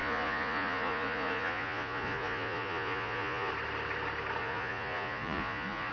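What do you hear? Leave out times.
BMW M51 2.5-litre straight-six turbo-diesel running on a test stand. It is revved up and down several times.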